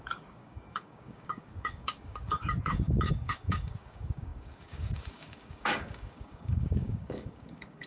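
Metal cookware clinking as a lid is handled on a small steel pot: a run of sharp clinks, thickest about one and a half to three and a half seconds in, followed by a few duller knocks.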